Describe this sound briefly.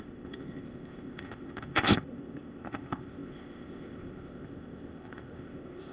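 Steady low rumble of wind and sea on an action camera's microphone, with a few sharp knocks and clicks from hands handling the fishing rod and spinning reel.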